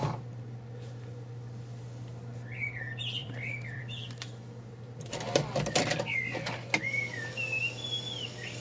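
Open VCR tape-transport mechanism running with a low hum, and a run of sharp mechanical clicks a little past halfway. Short chirping whistles rise and fall over it several times.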